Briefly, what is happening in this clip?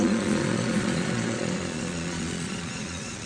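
Radio-controlled scale crawler trucks driving up a slope of pine litter, their motors and geartrains running steadily.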